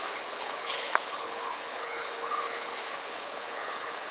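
Crickets chirring steadily, a high even hiss, with a few short faint chirps and a single sharp click about a second in.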